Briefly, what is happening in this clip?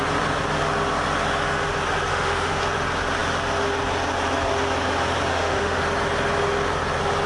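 Caterpillar 988H wheel loader's diesel engine running steadily close by during a cycle test.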